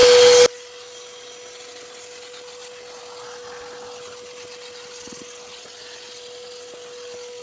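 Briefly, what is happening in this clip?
Gaocheng vacuum cleaner running, heard faintly as a steady whine while its hose works over the car's floor carpet.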